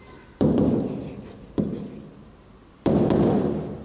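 Pen knocking against the glass screen of an interactive whiteboard while a word is written: about six sharp knocks, irregular and loosely paired, each ringing out briefly.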